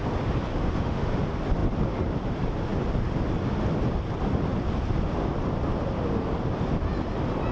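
Rushing whitewater of a dug-open lagoon outflow channel pouring toward the sea and breaking into a standing wave: a steady, loud rush of water, with wind buffeting the microphone.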